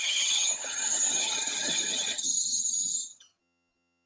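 A recorded bellbird call played from a phone's speaker into a video-call microphone. It comes through as a harsh hiss that loses its lower part about two and a half seconds in and cuts off after about three and a half seconds.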